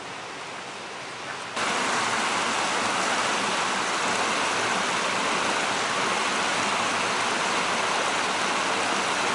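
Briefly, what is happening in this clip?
Steady rush of flowing water.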